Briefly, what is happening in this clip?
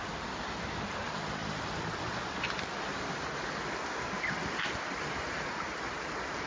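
Steady outdoor rushing noise.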